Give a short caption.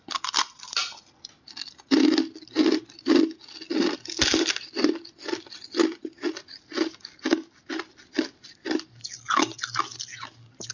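Close-up crunching and chewing of hard ice: a person bites chunks off a frozen clump of small ice pieces and chews them.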